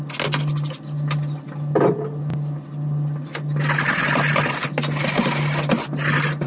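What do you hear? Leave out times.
Wire brush scrubbing a wet, rusty steel open-end wrench.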